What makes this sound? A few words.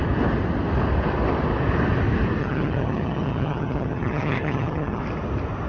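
wind and water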